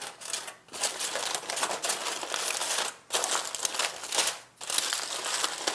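Aluminium foil crinkling and crumpling as it is folded and rolled up by hand, in several stretches with short pauses between them.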